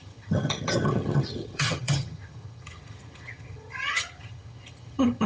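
Eggshell cracked against the rim of a glass measuring jug: two sharp taps about two seconds in, and more taps near the end. About four seconds in, a short high call that falls in pitch.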